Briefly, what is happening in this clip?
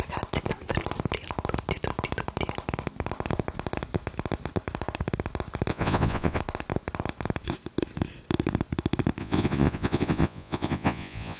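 Long fingernails scratching and tapping over the thick, textured paint of a painted block held close to the microphone, in a dense run of rapid irregular scratchy clicks.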